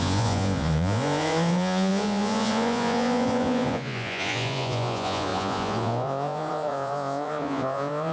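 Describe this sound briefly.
Rally car engine, a Vauxhall Nova, revved hard on a special stage. The engine note climbs and drops repeatedly through gear changes and lifts.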